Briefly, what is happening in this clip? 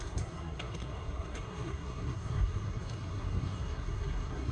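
Hand ratchet wrench clicking on the hood hinge bolts.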